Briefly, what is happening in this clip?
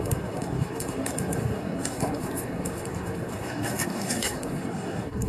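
Soft handling noise of fingers working a soft tape measure around a metal bangle bracelet.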